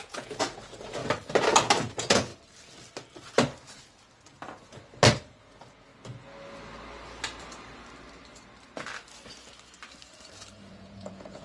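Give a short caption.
Hard plastic clicks, knocks and rattles as a plastic washing machine's control panel is worked on with a screwdriver and its cover fitted back in place.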